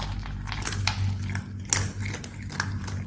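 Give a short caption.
Several cats crunching dry dental-care kibble, a dense, irregular run of small crunches and clicks, over a steady low hum.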